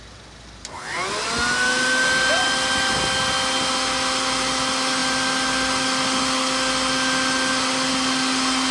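Wet/dry shop vacuum switched on with a click about a second in, its motor spinning up in a rising whine and then running steadily.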